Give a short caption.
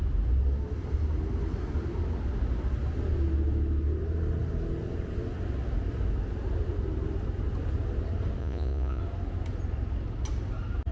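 Steady city street traffic.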